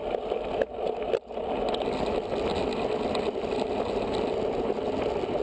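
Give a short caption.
Mountain bike riding noise picked up by a camera on the bike: tyres rolling over gravel and tarmac, with the bike and mount rattling and knocking over bumps.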